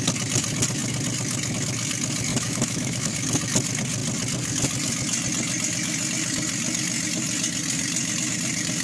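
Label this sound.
car engine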